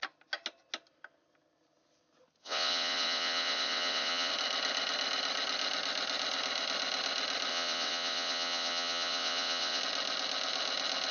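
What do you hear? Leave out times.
A few metal clicks as the lever arm of an oil-film friction tester is set.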